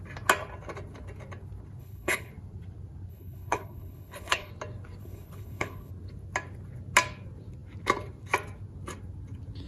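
Light metal clicks and clinks as a low/reverse band lever and its pivot pin are worked into an aluminium 904 TorqueFlite transmission case: about a dozen sharp taps at uneven intervals, with a brief soft rub near the end.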